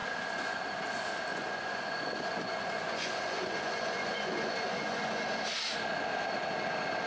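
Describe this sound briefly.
Freight train passing close by at a grade crossing: the diesel locomotives, led by Norfolk Southern's Virginian-heritage unit, rumble past and the cars roll by, with wheels clacking over the rail joints, a steady high wheel squeal and a few sharp clanks.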